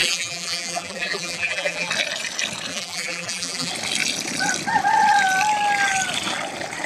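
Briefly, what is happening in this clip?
A stream of water pouring into a full plastic basin and splashing.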